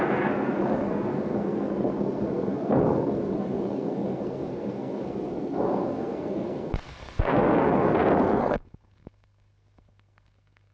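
A series of deep booms, each ringing out into a long rumble, with the heaviest near the start and about seven and a half seconds in. They stop abruptly about eight and a half seconds in, leaving only a faint low hum.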